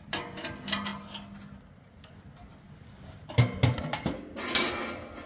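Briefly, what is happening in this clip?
Clinks and clatter of hard objects being handled, likely metal camp gear. A few light clicks come first.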